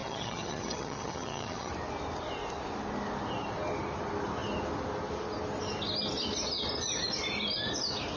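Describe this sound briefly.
Small songbirds chirping and twittering: scattered single chirps.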